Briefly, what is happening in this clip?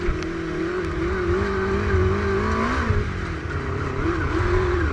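A Suzuki 600 motorcycle inline-four engine powering a dune buggy at speed off-road, its revs repeatedly rising and falling as the throttle is worked, over a steady low rumble.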